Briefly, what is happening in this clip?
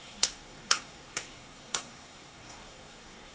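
A spatula stirring and scraping onions, green chillies and curry leaves frying in a non-stick pot, in irregular strokes over a faint sizzle.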